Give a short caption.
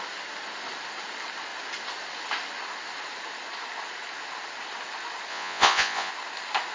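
Heavy rain pouring steadily, with a handful of sharp knocks.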